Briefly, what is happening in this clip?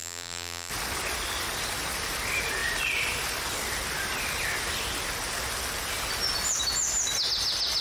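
Steady rush of a waterfall.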